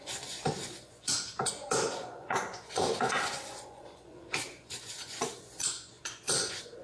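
Wooden rolling pin rolling thin dough on a countertop, with irregular knocks and rubbing as the pin is set down and pushed, and soft rustles as the dough sheet is lifted off with gloved hands.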